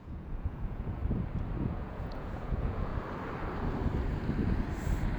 Sound effects > Vehicles
Outdoor recording of a passing car on Malminkaari Road in Helsinki. Captured with a OnePlus 8 Pro using the built‑in microphone.
car, traffic, vehicle